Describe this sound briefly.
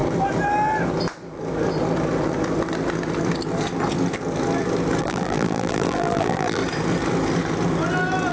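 Portable fire pump engine running at low revs.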